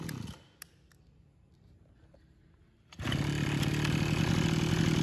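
Small two-stroke engine of a Mitsubishi brush cutter running at high revs. It cuts out abruptly under half a second in, leaving near quiet with a single click, and about three seconds in it is running again at the same speed.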